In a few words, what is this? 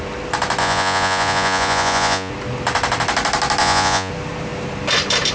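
adjusting instrument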